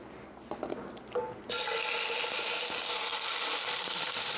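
Diced boneless chicken thighs going off a cutting board into a skillet of hot olive oil: a few light clicks, then a loud sizzle that starts suddenly about a third of the way in and keeps going steadily.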